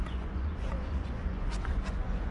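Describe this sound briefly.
Freestyle skateboard on stone plaza tiles: a steady low rolling rumble from the wheels, broken by sharp knocks of the deck and wheels striking the tiles.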